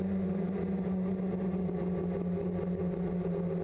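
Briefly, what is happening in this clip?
Multirotor's electric motors and propellers humming steadily, heard close up from the camera mounted on the craft.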